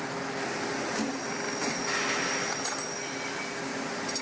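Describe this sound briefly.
Reed Rico B112 two-die cylindrical thread rolling machine running with a steady hum, with frequent metallic clicks and knocks as the dies in-feed roll 1/2-20 threads into 4140 steel bar stock.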